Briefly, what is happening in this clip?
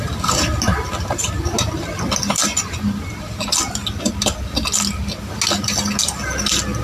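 Close-up eating sounds: chewing and wet mouth clicks, with fingers scraping and tapping food on a steel plate. These come as irregular sharp clicks.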